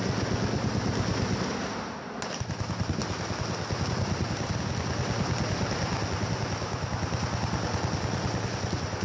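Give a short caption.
Many machine guns firing at once in a continuous rattle of automatic fire.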